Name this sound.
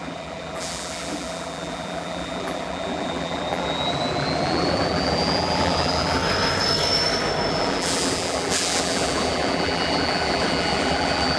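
locomotive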